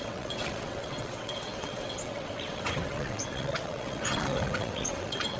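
Wind chimes tinkling now and then in a light breeze, with a few faint, short bird chirps among them.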